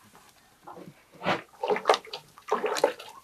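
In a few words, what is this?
pot stirring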